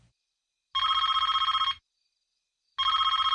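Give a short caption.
Cordless telephone ringing.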